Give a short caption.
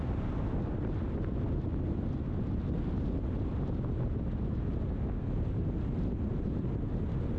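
Car driving, with a steady low rumble of road and tyre noise.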